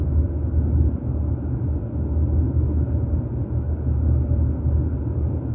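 Steady low rumble and hum of room noise, with no distinct events.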